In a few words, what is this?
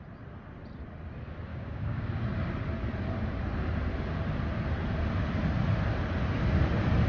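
jet engine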